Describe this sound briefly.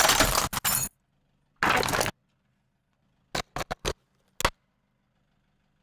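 A car tyre crushing a plastic wall clock.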